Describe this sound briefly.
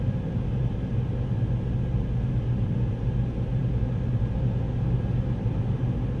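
Steady low rumble of car wash dryer blowers running behind the closed entry door, heard from inside a waiting car's cabin.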